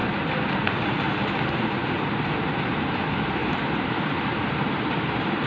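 Steady background rushing noise, even and unchanging, with no speech over it.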